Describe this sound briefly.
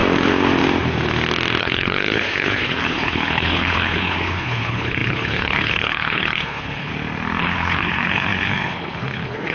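Enduro motorcycle engines revving hard on the snow track.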